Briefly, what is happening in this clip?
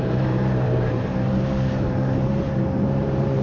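Outboard motor running steadily at speed, driving an inflatable dinghy, with water and wind noise. Three abrupt breaks cut in, after each of which the engine's pitch is slightly different.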